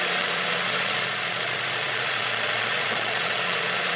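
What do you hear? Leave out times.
Craftsman 12-inch radial arm saw running at speed with a steady whirring hum.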